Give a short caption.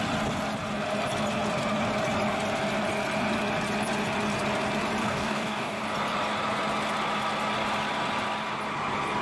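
Trenching machine running steadily as it digs, a continuous engine drone.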